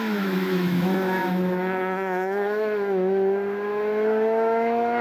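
Four-cylinder engine of a Honda Civic hatchback hill-climb race car at high revs as it passes and pulls away uphill. The note drops about half a second in, then rises steadily as the car accelerates out of the bend.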